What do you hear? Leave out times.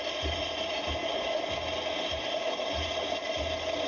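ATV riding along a gravel road: a steady, noisy mix of engine and tyres on loose gravel with low thumps underneath.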